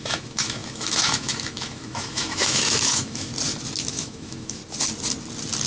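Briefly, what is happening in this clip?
Clear plastic wrapping being crumpled by hand, with scattered small taps and clicks of packaging being handled.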